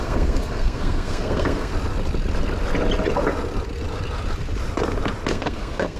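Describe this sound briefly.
Sunn Shaman XC S2 mountain bike ridden over a rough track: a steady rumble of the tyres with frequent clicks and rattles from the bike.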